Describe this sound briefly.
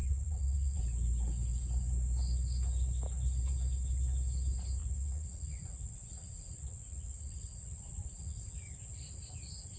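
Insects trilling outdoors: one steady high-pitched trill that never lets up.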